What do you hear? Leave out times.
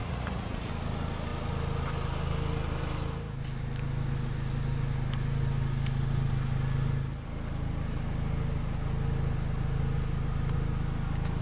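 2010 Kia Forte Koup SX's 2.4-litre inline-four engine idling steadily.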